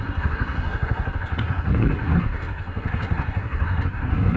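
Honda SP 125 motorcycle's single-cylinder engine running steadily under way, a continuous low, fast-pulsing engine note.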